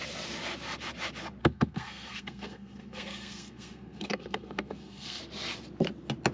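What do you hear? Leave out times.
Handling noises on a Polestar 2: a scattered series of sharp clicks and knocks with rubbing and scraping from its charge-port flap and rear door being worked, over a steady low hum.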